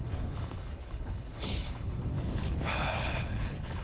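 Strong wind buffeting the microphone, a steady low rumble, with a brief hiss about one and a half seconds in and a short breathy rustle about three seconds in.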